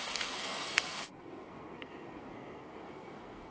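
Steady hiss of forest ambience with a few faint clicks, which cuts off suddenly about a second in to a quieter, duller background noise.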